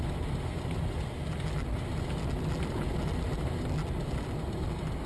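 Steady low rumble of a moving vehicle, engine and road noise, with no crash impact.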